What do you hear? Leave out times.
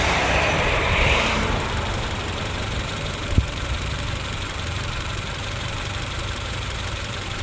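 Mitsubishi Lancer's 2.0-litre 4G94 four-cylinder petrol engine idling steadily, warmed up after running for a quarter of an hour.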